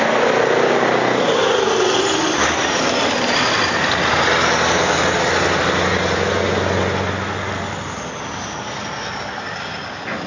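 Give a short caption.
Heavy trucks with tipper trailers driving across a yard: diesel engines running, their pitch rising and falling as they pull away and change gear, with a faint whistle riding on top.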